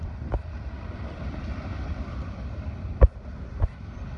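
A pack of track bikes riding over the wooden velodrome boards, a steady low rumble. A few sharp knocks cut through, the loudest a little over three seconds in.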